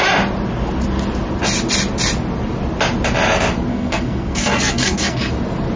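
Drybar Money Maker aerosol hairspray spraying in short hissing bursts: one louder half-second spray at the start, then several shorter, fainter sprays.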